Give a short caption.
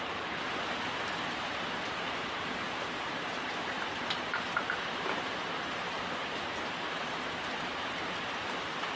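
Steady rain hiss, with a few sharp clicks and taps from small metal throttle-sensor parts being handled and unscrewed.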